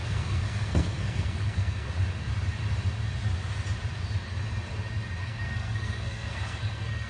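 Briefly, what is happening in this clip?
Covered hopper cars of a freight train rolling past.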